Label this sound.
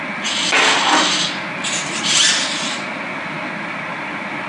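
robot arm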